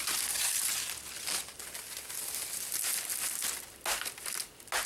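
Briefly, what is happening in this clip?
Dry palm fronds crackling and tearing as they are gathered and shredded into fire kindling.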